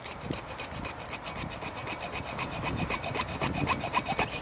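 Hacksaw cutting through a PVC pipe, the blade rasping back and forth in quick, even strokes that grow a little louder in the second half.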